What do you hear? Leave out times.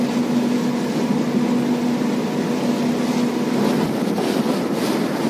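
A ship's engine running with a steady drone, heard on deck.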